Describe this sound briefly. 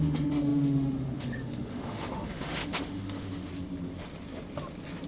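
Tram in motion, heard from inside the car.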